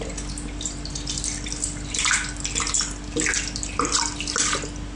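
Water poured from a glass bottle onto pork bones in a stainless steel pot: faint, uneven splashing in short spurts.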